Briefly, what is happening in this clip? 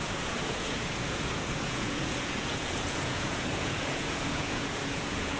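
Water from a courtyard fountain's spouts splashing steadily into its basin.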